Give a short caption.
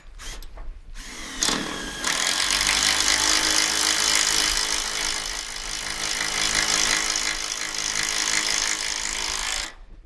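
Cordless drill driving a roofing screw down through a corrugated steel roof panel.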